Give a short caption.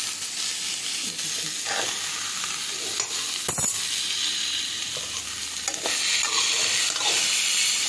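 Cauliflower and potato pieces sizzling in hot oil in a metal kadhai, with a steady hiss throughout.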